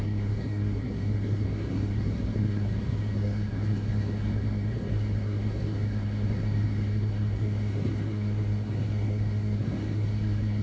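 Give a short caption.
Cabin noise of a McDonnell Douglas MD-88 taxiing, heard from a rear seat near its tail-mounted Pratt & Whitney JT8D turbofans.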